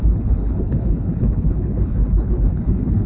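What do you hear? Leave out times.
Cabin noise inside an Airbus A320-family jet airliner on final approach to landing: a steady low rumble of engines and airflow.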